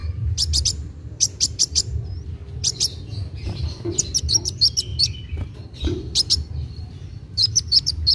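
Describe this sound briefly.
Male sunbird (kolibri wulung) singing in full voice.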